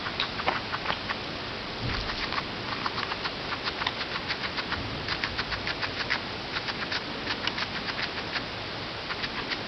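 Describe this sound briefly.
Guinea pig chewing parsley: a fast, faint, continuous run of small crunching clicks from its teeth.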